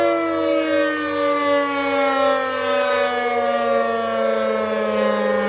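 Civil defense siren winding down: several tones sounding together slide slowly and steadily lower in pitch.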